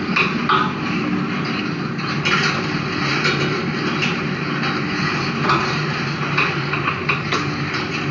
metallic fence recorded with contact mics